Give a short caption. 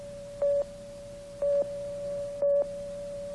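Countdown leader test tone.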